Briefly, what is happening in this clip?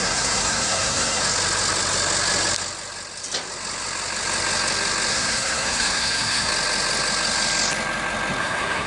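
International T444E 7.3-litre V8 turbo diesel in a 2001 International 4700 dump truck running at idle, a steady diesel clatter with a few brief shifts in pitch.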